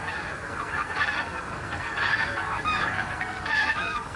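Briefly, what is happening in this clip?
A flock of wild geese calling in flight.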